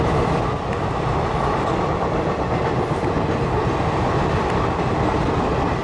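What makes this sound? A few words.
train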